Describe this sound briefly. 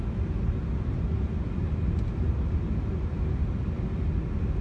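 Steady low rumble of cockpit noise aboard an Airbus A321neo during pushback.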